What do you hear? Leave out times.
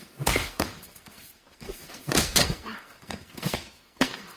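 Repeated dull thuds of punches and kicks landing during kickboxing sparring: boxing gloves striking gloves, guards and bodies, plus shin-guarded kicks, coming in irregular flurries.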